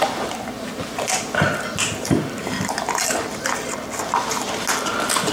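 Dog chewing snack pieces fed to it by hand: faint, irregular crunches and wet mouth clicks, a few every second.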